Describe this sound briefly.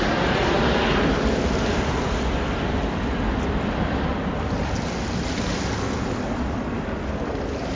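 A Boeing 737 twin-jet airliner's engines at takeoff power as it lifts off and climbs out overhead: a loud jet roar and whine with a swirling, phasing sweep as it passes.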